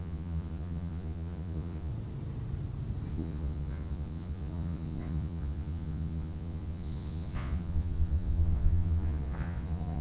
Au bord de la RD 991 près du lac du Bourget côté falaise, avec la chaleur les cigales sont très actives, passage de véhicules sur la route toute neuve .